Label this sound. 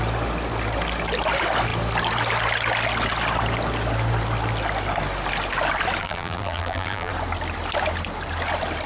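lake waves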